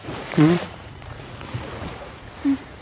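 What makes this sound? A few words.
human voice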